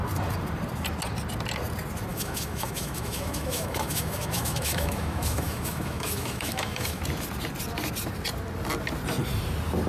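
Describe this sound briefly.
Metal hand tools and engine parts clinking and tapping during engine reassembly.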